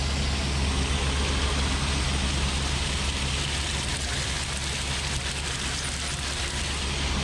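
Steady drone of grain-handling machinery with a constant rushing hiss and faint rattling, as shelled corn pours into a storage bin through its spreader.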